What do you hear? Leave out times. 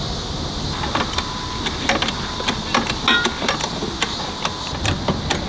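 Irregular metallic clicks and knocks from TurfRoller TR5000 turf roll carts being fitted into a roll of artificial grass.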